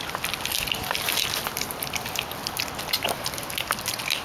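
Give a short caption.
Dog chewing a raw chicken leg.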